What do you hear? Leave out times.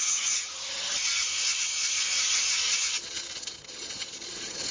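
Wire-feed welder arc crackling and hissing as steel auger blades are welded, in runs broken by three short pauses between beads.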